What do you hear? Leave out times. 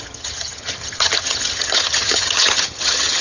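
Plastic bubble wrap crinkling and crackling as hands pull a wrapped package open.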